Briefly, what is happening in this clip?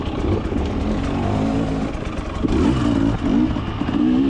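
A 2024 Husqvarna TE300's single-cylinder two-stroke engine being ridden, revving up and dropping back again and again as the throttle is worked.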